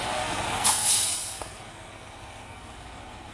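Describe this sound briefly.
Fire engine's diesel engine running steadily.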